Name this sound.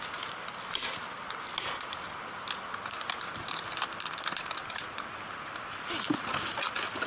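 chainsaw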